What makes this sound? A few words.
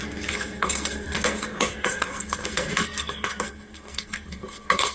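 spoon and bowl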